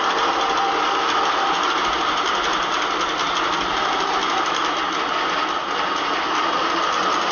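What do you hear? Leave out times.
Longarm quilting machine running and stitching through a quilt, a steady, fast mechanical rattle of the needle.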